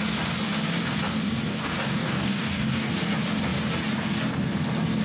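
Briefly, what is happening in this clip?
Wine sizzling loudly in a hot sauté pan over a gas flame, a steady hiss as the liquid boils off and the pan flares, with a few light clinks of metal utensils against the pan. A steady low hum runs underneath.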